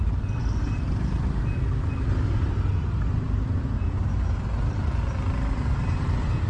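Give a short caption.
Street traffic with a heavy motor vehicle's engine running close by, a steady low rumble.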